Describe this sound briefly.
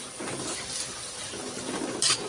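Sliced bitter gourd, tomato and onion sizzling in a wok while a spatula stirs and tosses them, with frequent sharp clacks of the spatula against the wok.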